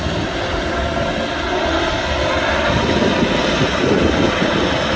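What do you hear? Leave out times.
Kubota tractor's diesel engine running steadily under load while plowing, with its clatter held at an even level throughout.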